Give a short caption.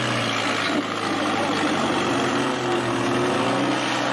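Diesel engines of off-road trial trucks running hard as one crawls up a rock step.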